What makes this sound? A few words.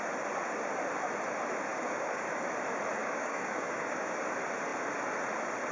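waterfall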